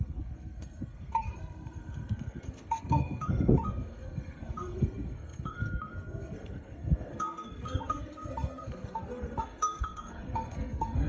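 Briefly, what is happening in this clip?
Small bells on camels clinking intermittently, in short ringing strikes that sometimes come in quick pairs, over the rustle of a camel browsing on tree branches.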